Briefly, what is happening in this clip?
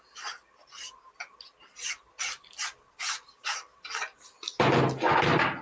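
A camera lens and its metal reversing ring being twisted apart by hand.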